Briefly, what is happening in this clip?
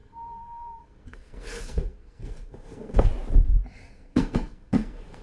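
Someone whistling a short tune of a few held notes, mostly stepping downward, while cardboard rustles and boxes are slid out of a shipping case.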